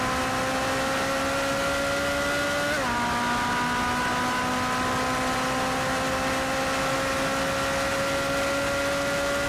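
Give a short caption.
Ferrari 458 Speciale's 4.5-litre naturally aspirated V8 at full throttle on track, heard through its seven-speed dual-clutch gearbox. The revs climb and drop sharply at each upshift.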